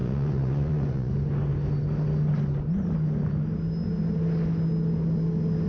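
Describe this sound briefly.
Sea-Doo RXP-X 300 jet ski's supercharged three-cylinder engine running at a steady cruise, its pitch stepping up and down as the throttle is eased and opened.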